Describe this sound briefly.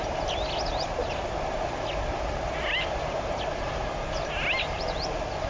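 Steady rush of a shallow river flowing over rocks, with short high bird chirps and whistles scattered through it.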